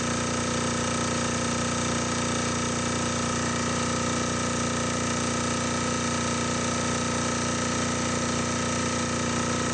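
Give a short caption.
AA Diesel air-cooled diesel generator running steadily under a heavy load of about 4500 W, its engine holding an even, unchanging pitch. It is turning just under synchronous speed, putting out about 59.6 Hz against its 60 Hz target.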